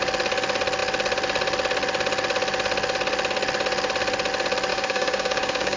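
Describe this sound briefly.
Film projector mechanism running steadily, a continuous whirring clatter of its gears and film-pulling claw with a few steady hum tones, unchanging throughout.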